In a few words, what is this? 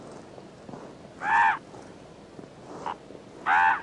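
animal call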